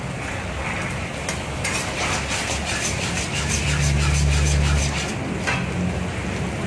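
Sauce bubbling and sizzling in a steel wok while a metal wok ladle stirs and scrapes through it in quick strokes, with a single sharp tap of the ladle against the wok after about six seconds.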